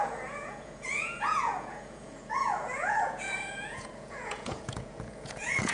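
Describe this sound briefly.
Newborn puppy crying: short, high squeals that rise and fall, coming in repeated bouts through most of the clip.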